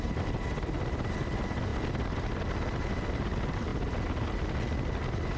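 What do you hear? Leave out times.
Steady helicopter noise heard from aboard the aircraft with its door open: a dense rumble of rotor and engine with a constant high whine over it.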